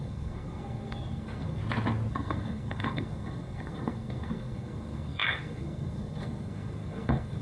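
Light clicks and taps of a plastic funnel being set into a motorcycle engine's oil filler hole, over a steady low hum. A sharper, louder click comes about five and a half seconds in, and a knock a couple of seconds later.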